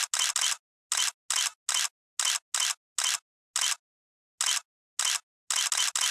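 Camera shutter firing again and again, about fifteen sharp clicks in six seconds. The clicks come at uneven intervals, some in quick runs of two or three, with dead silence between them.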